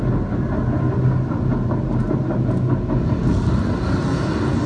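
Loud, steady low rumble of car engine sound, with no clear beat.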